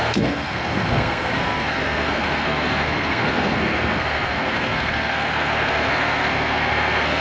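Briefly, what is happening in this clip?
Fire engine's diesel engine idling steadily.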